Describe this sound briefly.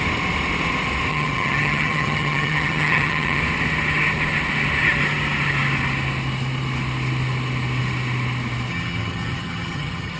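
Motor of a rigid inflatable boat running underway, with water rushing along the hull and wind on the microphone.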